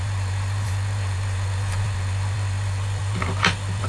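Steady low electrical mains hum, with one sharp click near the end.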